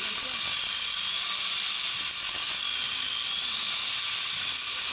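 Electric angle grinder fitted with a Hoyoma mini chainsaw attachment, running and cutting through a mango branch. It gives a steady high-pitched whir with chain noise, its pitch dipping and rising slightly as the cut loads it.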